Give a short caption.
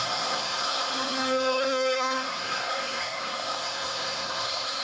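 CNC router spindle running at speed with a steady whine as its router bit cuts into a wooden panel.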